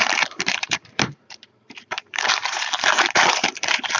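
Foil wrappers of Topps Chrome football card packs being crinkled and torn open by hand, in two spells of crinkling with a sharp click in between.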